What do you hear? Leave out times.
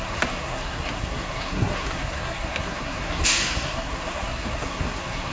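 HOWO heavy truck's diesel engine running steadily.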